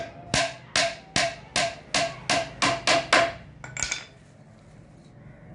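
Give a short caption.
Hammer nailing together a laminated-board box frame.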